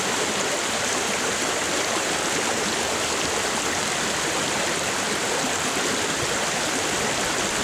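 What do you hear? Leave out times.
Shallow creek water running steadily, a continuous even rush with no breaks.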